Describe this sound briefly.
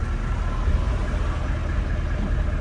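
Toyota Land Cruiser pickup's 4.5-litre V8 turbo-diesel idling steadily.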